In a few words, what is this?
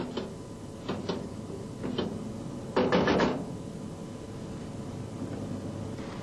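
wooden spoon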